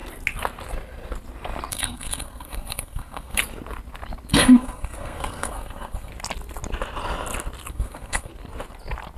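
Close chewing and biting of fried potato chop (aloo chop): soft mouth clicks and light crunches throughout, with one louder sudden burst about halfway through.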